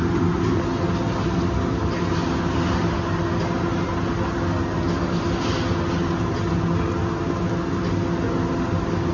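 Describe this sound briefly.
A steady machine hum with a low drone, and a few faint clicks and scrapes of hands working at the engine's plastic timing-belt cover.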